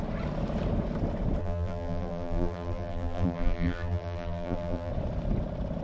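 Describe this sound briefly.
Wind rushing over the microphone on open water.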